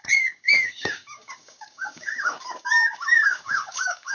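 American Pit Bull Terriers whining in a rapid string of short, high cries, several a second. There are a few sharp knocks in the first second.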